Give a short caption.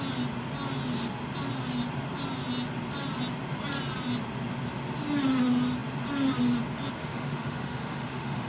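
Nova Flair II LA Premium nail dust collector's fan running with a steady hum while an electric nail drill files acrylic nails; the drill's whine repeatedly slides down in pitch as the bit bears on the nail, with a scratchy filing noise over it.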